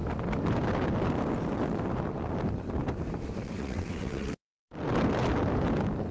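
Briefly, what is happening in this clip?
Road noise of a moving vehicle mixed with wind buffeting the microphone.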